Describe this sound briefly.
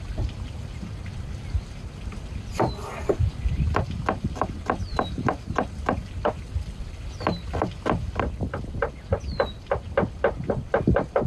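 Cleaver chopping onion on a wooden cutting board.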